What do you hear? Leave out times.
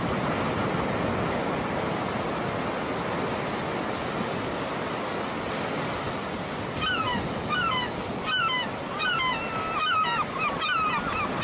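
Waves washing steadily on the shore.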